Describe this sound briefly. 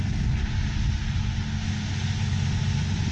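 Versatile 550 DeltaTrack's 15-litre Cummins diesel running steadily under load as the tracked tractor pulls a 14-bottom moldboard plow past.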